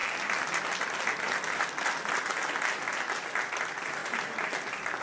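A roomful of people applauding steadily, many hands clapping at once.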